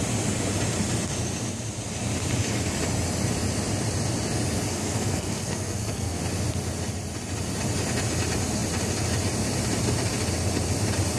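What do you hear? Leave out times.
Oxy-fuel cutting torch on a Buggo portable rail-mounted flame cutter, hissing steadily as it cuts through steel plate, with a low steady rumble beneath the bright hiss. The sound dips slightly a few times and comes straight back.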